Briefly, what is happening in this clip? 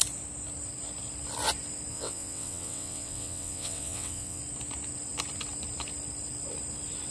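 A steady high-pitched chorus of crickets, broken by a few short sharp cracks from a CO2-powered Schofield BB revolver being fired.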